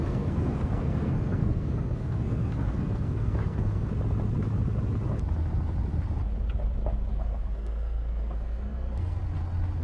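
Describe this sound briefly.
SsangYong Rexton SUV driving along an unpaved forest road: steady low engine and road rumble.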